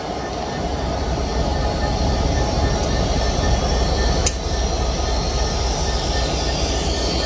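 Union Pacific diesel freight locomotive standing and idling: a steady low rumble that gets louder about a second in. There is one sharp click about four seconds in.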